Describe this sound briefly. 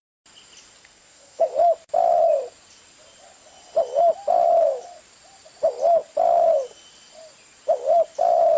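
Spotted dove (Streptopelia chinensis) cooing.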